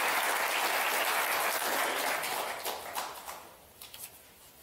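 Audience applauding. The clapping thins out and dies away over about three and a half seconds, leaving a few last claps.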